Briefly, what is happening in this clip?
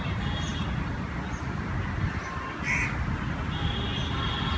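Crows cawing.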